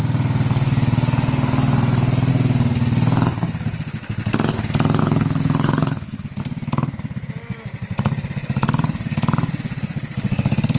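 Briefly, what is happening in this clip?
Predator 212 Ghost single-cylinder go-kart engine running as the kart drives, the throttle opened and eased again and again so the engine note swells and drops. The engine is brand new and still in its break-in period.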